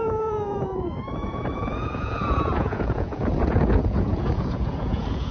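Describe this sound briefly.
Riders screaming as a roller coaster train drops: one long high scream that sags slightly in pitch.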